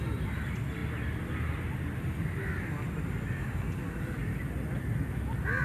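Outdoor ambience: a steady low rumble with scattered bird calls, and one louder, harsher call near the end.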